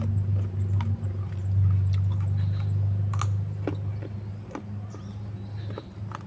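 Biting and chewing a raw carrot: irregular sharp crunches over a steady low hum.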